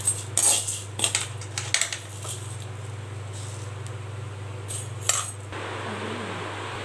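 A steel ladle clinking and scraping against an aluminium kadai of dry-roasted rice, several sharp clinks over the first couple of seconds and one more later, over a steady low hum.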